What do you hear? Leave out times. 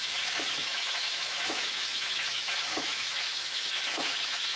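Wild boar leg searing in oil in a roaster, a steady sizzle.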